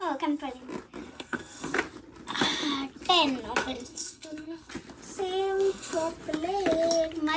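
A young girl talking, with a few sharp clicks from her fingers working the cardboard doors of a chocolate advent calendar.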